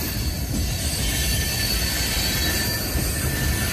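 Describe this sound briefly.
Freight train of tank cars rolling past, steel wheels squealing in several steady high-pitched tones over a low rumble.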